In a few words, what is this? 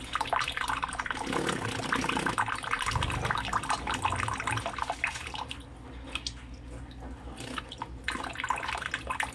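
tap water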